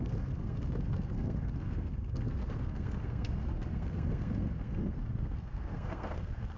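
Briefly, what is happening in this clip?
Wind buffeting the helmet camera's microphone during a fast mountain-bike descent, over the rough rumble of the bike on a stony dirt track, with scattered clicks and rattles.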